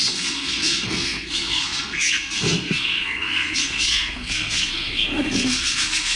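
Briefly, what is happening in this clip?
Cockatiel nestlings calling: a rapid, unbroken run of short, harsh squawking calls, the begging calls of young chicks in the nest box.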